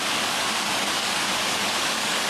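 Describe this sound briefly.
Steady, even rushing hiss of a woodland waterfall and stream.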